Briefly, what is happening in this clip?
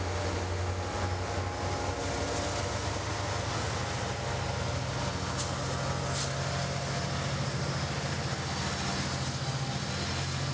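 Caltrain MP36PH-3C diesel locomotive and its train running out of the station: a steady low engine drone with rail noise that holds level throughout.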